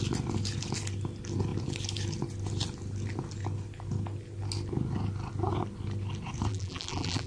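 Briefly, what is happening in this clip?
Cat licking paste from a squeeze tube: faint, irregular wet licks and mouth smacks over a steady low hum.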